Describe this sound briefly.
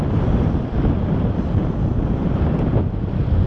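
Wind buffeting a paraglider pilot's action-camera microphone in flight: a loud, steady low rumble of airflow noise.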